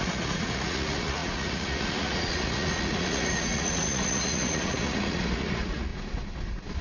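Empty coal hopper cars of a freight train rolling past on steel rails: a steady rumble and clatter of wheels on track. A faint high wheel squeal rises about halfway through.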